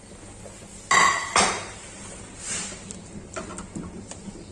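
Two clinks of kitchenware about a second in, the first ringing briefly, then faint scraping and small ticks as a wooden spoon stirs a pot of thick oatmeal soup.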